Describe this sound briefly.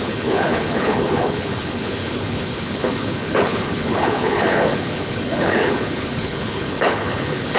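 Gas torch hissing steadily as it heats a starter ring gear.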